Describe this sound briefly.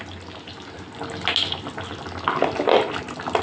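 Metal ladle scraping and knocking against a kadai as thick chicken curry is stirred, in quick irregular strokes.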